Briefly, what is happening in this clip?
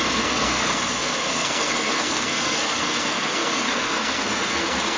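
Norwood LumberPro portable band sawmill running, its band blade sawing through a squared log cant in one steady pass.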